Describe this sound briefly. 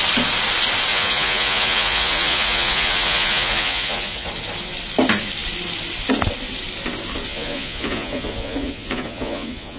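Spice paste (masala) frying in oil in a nonstick pan, stirred and scraped with a wooden spatula.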